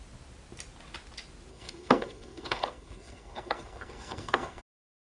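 Hand tap being turned into a hole in a 3D-printed plastic part, cutting a thread: a string of irregular small clicks and short scraping crackles, the loudest a little after one and a half seconds in. The sound cuts off abruptly near the end.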